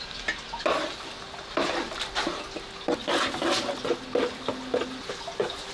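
Vinegared sushi rice being mixed with a rice paddle in a wooden hangiri tub: a run of sharp knocks, roughly one a second, as the paddle strikes the tub, with soft scraping and stirring of the rice between them. The first knock, about half a second in, is the loudest.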